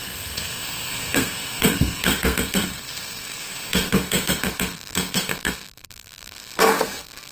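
Light hammer taps on a metal bench block, flattening the curve of wire earring hooks: a group of about six taps one and a half seconds in, a quicker run of about nine from four seconds in, and one sharp tap near the end.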